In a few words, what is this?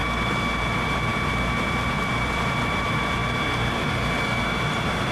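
electrical hum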